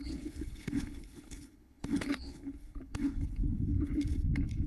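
Canada geese honking close by over a low rumble of wind and handling on a shotgun-mounted camera as the gun is swung up toward the flock. Several sharp knocks are heard.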